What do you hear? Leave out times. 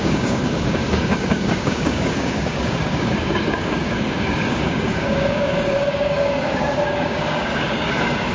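Freight train's open gondola wagons rolling past close by: a steady rumble of steel wheels on rail with the clickety-clack of wheels over rail joints, and a thin high ringing tone running through it.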